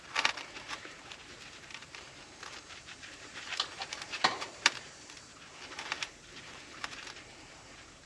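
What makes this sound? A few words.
hand tools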